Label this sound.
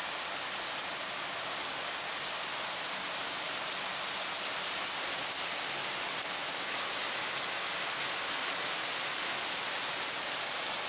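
rain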